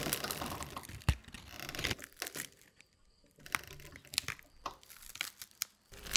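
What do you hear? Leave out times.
Dry crackling and crunching, a dense run of irregular clicks like brittle wood or twigs breaking.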